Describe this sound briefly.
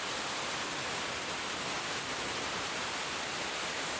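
Rushing, splashing water in a river rapids ride's concrete channel, heard from on board the raft, with wind noise on the microphone.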